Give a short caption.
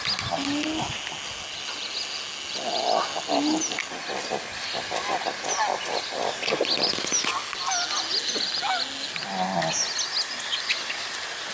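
A flock of small birds chirping and calling, with short low hums from alpacas now and then.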